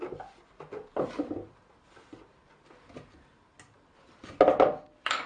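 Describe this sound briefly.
Steel barrel hoop being driven down onto a small oak barrel with a hammer and driver. The blows are irregular.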